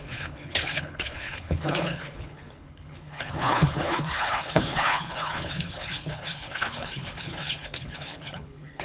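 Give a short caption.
Spoon stirring and scraping around the inside of a stainless steel saucepan of milk and melting cheese.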